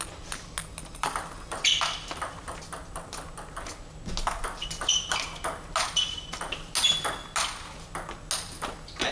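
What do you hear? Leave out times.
Table tennis ball clicking back and forth off rackets and table in a practice rally, a quick run of sharp pings with a short ring off the tabletop.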